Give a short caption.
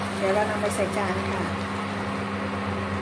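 Steady electrical hum of an induction cooktop.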